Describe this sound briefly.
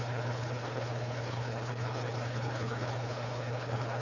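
A running fan: a steady low motor hum under an even hiss of moving air, unchanging throughout.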